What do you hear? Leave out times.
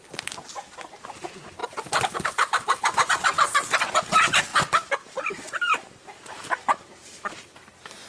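A hen squawking in alarm as she is chased and caught, in two long bouts of rapid, repeated cries, with scuffling between the bouts.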